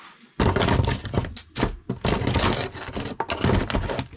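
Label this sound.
tool handling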